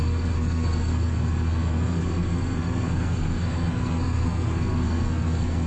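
Tractor engine running steadily, heard from inside the cab as a constant low drone, while a forage harvester works just ahead chopping corn for silage.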